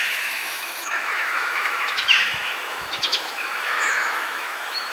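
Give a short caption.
Small birds chirping outdoors: many short chirps and quick falling twitters throughout.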